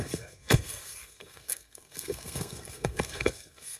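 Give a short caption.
Hand hoe digging into clay soil: irregular dull strikes and thuds of the blade biting the earth, with soil crumbling and rustling between blows.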